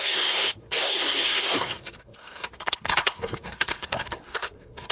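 A cutting tool runs in two loud hissing bursts, with a short break about 0.5 s in, cutting through a seized steering tie rod end. After about two seconds it gives way to scattered light metallic clicks and taps.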